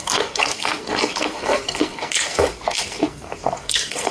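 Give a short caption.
Close-miked eating sounds.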